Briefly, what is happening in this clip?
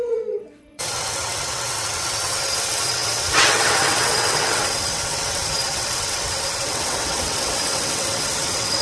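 A dog howls briefly, the pitch falling.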